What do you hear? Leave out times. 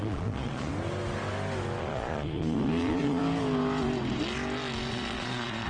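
Off-road race car engines revving hard, the pitch rising and falling again and again as the throttle comes on and off.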